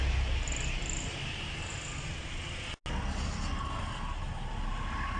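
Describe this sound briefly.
Truck engine running and road noise while driving through city traffic, heard from inside the cab.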